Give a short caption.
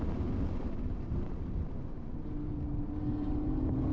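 A car's engine at racing speed on track, its note climbing as it accelerates and dropping back as it slows, over steady road and wind noise.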